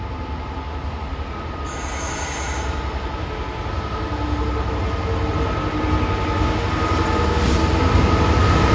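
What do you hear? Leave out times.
Class 66 diesel locomotive with its two-stroke V12 engine hauling a container freight train, approaching and growing steadily louder as it draws near. Engine rumble and wheels on the rails build up.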